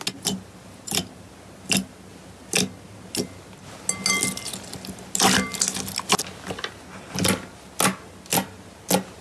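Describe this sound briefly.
Hands squishing and poking glossy slime, making sticky wet clicks and pops.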